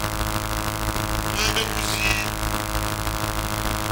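Steady electrical hum and buzz from a microphone and loudspeaker system, with a brief snatch of a voice about one and a half seconds in.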